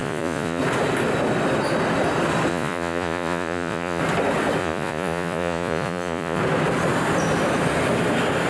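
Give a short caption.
Steady din of a car assembly plant floor: machinery and conveyor noise with a few faint sharp clicks.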